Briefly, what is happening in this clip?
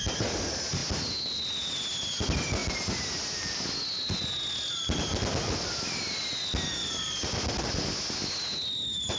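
A home-built firework board going off all at once, a continuous barrage of fireworks. Many shrill whistles fall in pitch and overlap, over steady crackling with sharp bangs scattered through. The whole board firing together is the result of fusing it with the wrong fuse.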